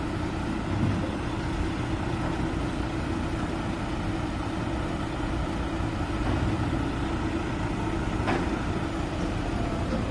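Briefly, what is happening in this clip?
Heavy diesel engine running steadily at a constant speed.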